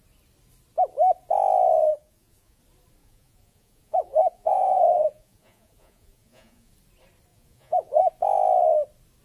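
Spotted dove cooing: three calls about three seconds apart, each two quick short notes followed by one long, drawn-out coo.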